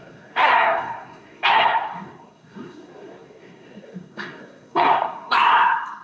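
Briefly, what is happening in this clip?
Small puppies barking in play.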